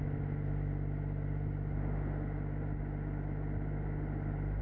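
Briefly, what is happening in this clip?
Exhaust of an Alfa Romeo Giulia Quadrifoglio's twin-turbo V6, heard from behind the car while it drives on a motorway.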